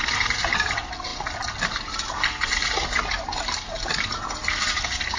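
Water pouring from the spout of a hand-operated cast-iron pump and splashing onto a stone and a muddy puddle below, a steady splashing stream.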